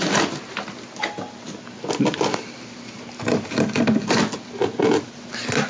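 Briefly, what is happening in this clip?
Rabbits chewing on a dried-grass hut: quick, irregular crunching and crackling of dry grass.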